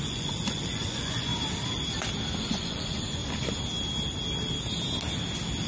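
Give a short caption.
Small twig campfire crackling.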